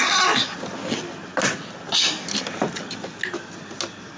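Handling noise close to the microphone: a short rustle, a sharp click about one and a half seconds in, another rustle, then several lighter clicks and taps.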